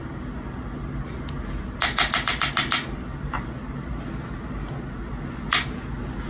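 A quick run of about seven sharp taps, then a single louder tap a few seconds later: a makeup brush knocked against a hard eyeshadow palette.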